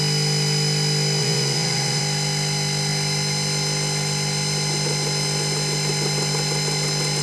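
Unimat 3's spindle motor running steadily at speed, with the cutter in its drill chuck spinning free before it touches the work. It gives a steady hum with a thin high whine above it.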